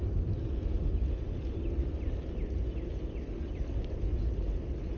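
Wind buffeting the microphone and tyre rumble on a moving bicycle, a steady low rumble. A run of faint, short, high falling chirps comes through about two to three seconds in.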